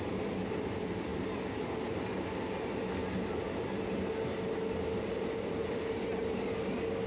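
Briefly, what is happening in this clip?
Passenger train running at speed, its wheels rumbling on the rails with a steady hum, heard from beside an open carriage window.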